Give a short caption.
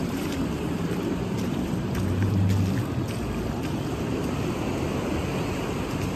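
Seaside ambience: a steady wash of surf with wind buffeting the microphone in uneven low rumbles.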